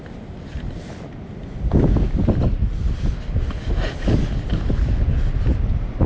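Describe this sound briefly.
Strong wind buffeting the microphone, rumbling and gusting.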